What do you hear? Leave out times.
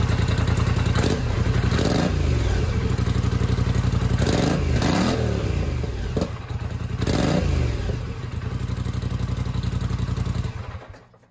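Polaris Sportsman 850's twin-cylinder engine running through its stock muffler at idle, blipped several times with the throttle so it revs up and falls back.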